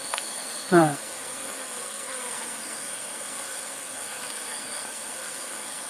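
Insects chirring in a steady, continuous high-pitched drone.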